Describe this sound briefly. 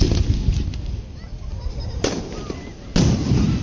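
Aerial fireworks bursting overhead.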